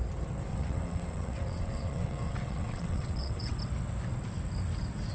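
Outdoor ambience: a steady low rumble, with short high chirps in runs of three or four from a small creature, heard a few times.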